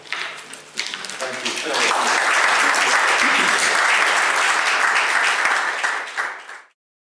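Audience applauding, starting about one and a half seconds in and building to a steady clapping that cuts off suddenly near the end.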